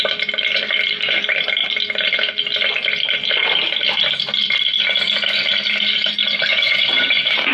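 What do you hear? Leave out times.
Whole spices (cinnamon, cloves, cardamom and bay leaf) sizzling and crackling in hot oil in an aluminium pressure cooker, a dense patter of tiny pops, over a faint steady hum.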